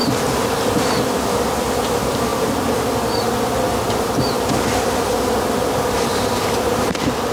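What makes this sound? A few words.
honeybee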